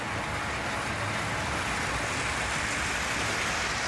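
Hornby live steam model locomotive Papyrus running with a train of about 13 coaches: a steady hiss and rolling of wheels on the rails, growing louder as the train comes near.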